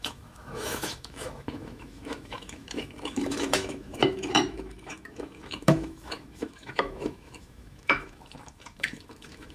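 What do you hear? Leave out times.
Close-miked wet chewing and mouth sounds of eating pad see ew, soft stir-fried wide rice noodles with Chinese broccoli, made up of irregular wet smacks and clicks.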